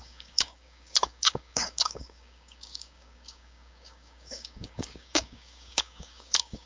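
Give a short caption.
A person chewing pizza close to the microphone: irregular crisp crunches and wet mouth clicks.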